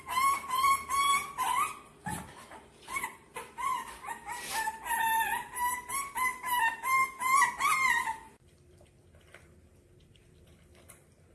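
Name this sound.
puppy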